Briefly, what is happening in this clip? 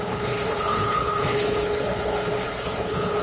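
A steady held tone with a low electrical hum beneath it, and a few small rustles.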